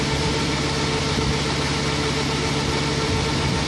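Mobile milking parlor's washing system running its wash cycle: a steady machine hum from the pump with a hiss of detergent water and air being sucked through the milk hoses.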